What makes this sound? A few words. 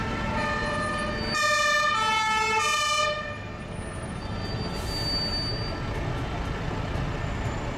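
fire engine siren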